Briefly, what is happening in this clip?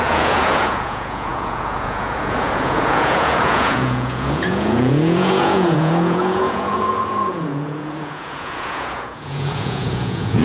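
Several BMW M cars with twin-turbo V8s accelerating hard one after another, the revs climbing and dropping through gear changes.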